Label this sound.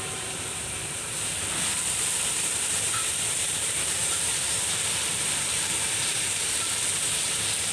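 frying food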